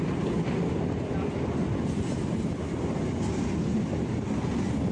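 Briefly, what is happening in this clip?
Electric suburban local train (EMU) heard from inside the coach, running with a loud, steady rumble of wheels on rail.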